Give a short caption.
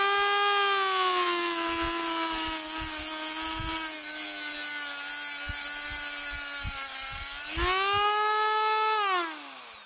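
Dremel rotary multitool with a cut-off disc grinding through a steel construction nail: a steady high motor whine with a grinding hiss.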